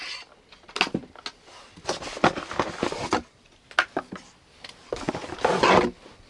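Hard plastic toy playset parts being handled: a series of separate knocks and short clatters as pieces are taken out of a cardboard box and set down on a table.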